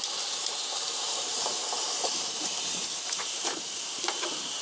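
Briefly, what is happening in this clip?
Cloth rustling in bursts as greens are pressed and rubbed dry in a cotton kitchen towel.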